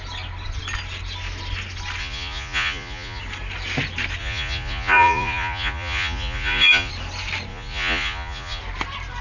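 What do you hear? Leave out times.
Metal tools and the starting handle clanking against the iron of a Ruston Hornsby stationary diesel engine while it is made ready for hand-starting.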